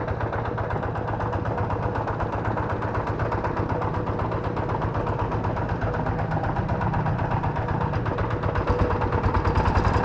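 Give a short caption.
Kubota single-cylinder diesel engine on a hand tractor running under way with a very rough, steady clatter and a few sharp clicks. The roughness is the sign of a worn bearing, which the mechanic places at the flywheel or gear side and later finds pitted.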